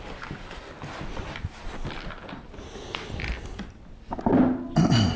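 Handling noises from a rotary carpet-cleaning floor machine, switched off, being tipped back on its wheels to get at its pad: scattered knocks, clicks and rustling. The loudest, a sharp knock with a brief voice-like sound, comes about four seconds in.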